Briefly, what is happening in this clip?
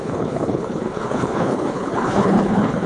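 Wind rushing over a phone's microphone on a moving motorcycle, with the motorcycle running underneath.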